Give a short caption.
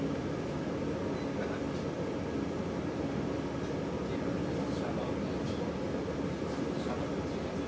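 Steady running noise inside the passenger cabin of a JR 485-series electric train at speed: wheels rumbling on the rails, with a steady low hum.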